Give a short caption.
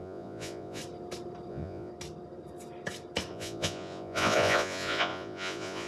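Plastic peanut butter tub handled over a mixing bowl: a run of light clicks and taps as the peanut butter is scraped and tapped out by hand.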